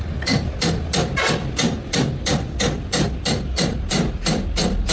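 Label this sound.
metal knocking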